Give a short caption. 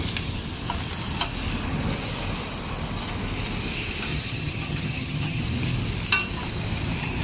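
Pad thai stir-frying in a large flat wok: a steady sizzle, with metal spatulas scraping and clacking against the pan.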